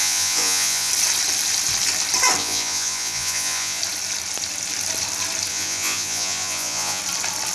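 Fish pieces frying in hot oil in a metal kadai: a steady sizzle, with one short knock about two and a half seconds in.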